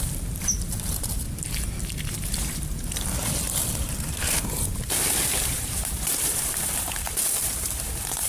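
Rustling and crackling of someone moving through dry brush and leaves, with sharp twig snaps, beginning about four and a half seconds in. Before that there is only a faint outdoor background with a few small clicks.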